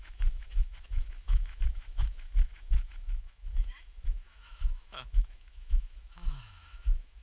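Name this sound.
footsteps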